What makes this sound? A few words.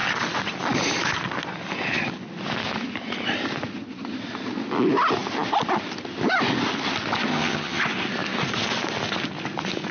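footsteps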